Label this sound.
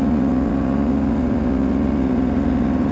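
boat engine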